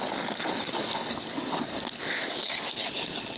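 Open off-road buggy driving on a wet paved road: a rough, crackling rush of driving noise with scattered clicks and knocks. No clear engine note comes through.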